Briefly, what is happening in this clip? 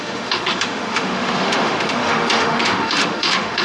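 Irregular small clicks and knocks, some in quick runs, as hands handle hitch parts and fasteners up under the rear of a car, over a steady background hiss.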